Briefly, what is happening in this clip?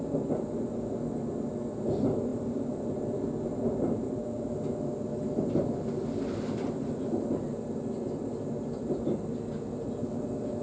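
Running noise of an ES2G Lastochka electric multiple unit heard from inside its driving cab while it moves. A steady rumble from the wheels on the rails, with occasional light knocks.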